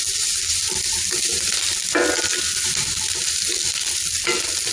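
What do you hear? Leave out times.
Oil sizzling steadily in a pan as boiled, shredded chicken and chopped vegetables are stir-fried.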